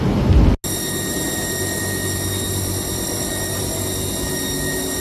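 Steady hiss of recording noise, broken by a brief dropout about half a second in, after which faint, steady high-pitched whining tones sit over the hiss.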